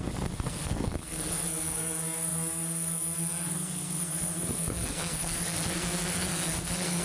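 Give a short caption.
Multirotor drone's motors and propellers humming steadily, picked up by the camera mounted on it, with a high steady whine above the hum.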